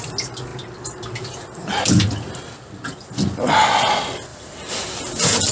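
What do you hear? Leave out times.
Landed wels catfish flopping on the wet wooden floor of a boat: a few sudden wet slaps.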